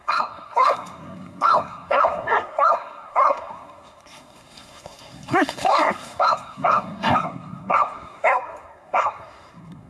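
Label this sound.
dog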